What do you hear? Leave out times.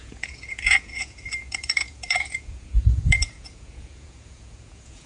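Small hard objects clinking and clicking as trapping gear is handled at a dirt-hole set.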